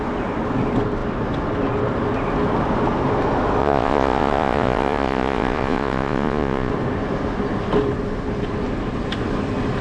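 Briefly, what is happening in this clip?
Wind rushing over an action camera's microphone and tyre noise from a bicycle riding along a paved street.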